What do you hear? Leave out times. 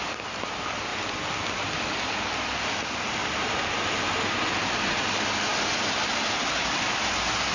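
Steady rain falling on wet fallen leaves and pavement, with car traffic on the rain-soaked road.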